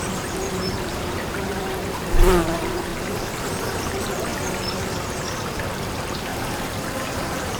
Povoa Dos Leiras Entrance Portugal - PovoaDosLeirasEntrance02
small road in Povoa das Leiras, water is running over the cobblestone road, animals behind the metal doors of the buildings
world listening day